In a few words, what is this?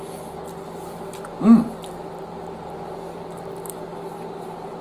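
human voice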